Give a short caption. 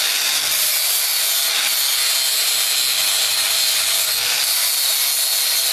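Angle grinder with a sanding disc grinding the forged steel rebar of a slingshot fork: a steady motor whine under a continuous grinding hiss, with a few short interruptions.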